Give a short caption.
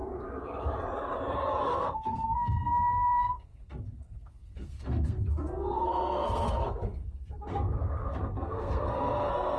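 Boris Brown hen calling.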